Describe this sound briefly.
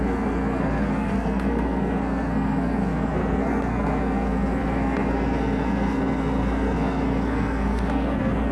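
Bobcat E10 mini excavator's diesel engine running steadily as it digs.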